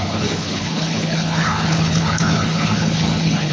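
Crayon spin-art machine's turntable motor humming steadily, stopping shortly before the end, with faint voices in the background and a single sharp click about halfway through.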